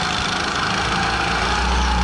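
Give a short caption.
Go-kart engine running hard, heard from onboard as the kart laps, its note rising and falling through the corners.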